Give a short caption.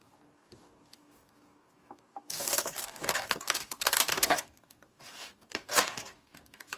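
Rustling and clattering of objects being handled at close range.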